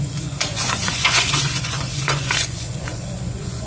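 Pages of a thin paperback picture book being turned and pressed flat on a wooden table: a few faint paper rustles and soft taps, over a low steady hum.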